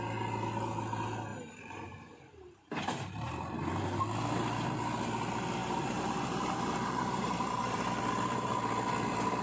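JCB 3DX backhoe loader's diesel engine running steadily as the machine works. About two seconds in the sound falls away almost to quiet, and a second later it comes back abruptly and carries on steadily.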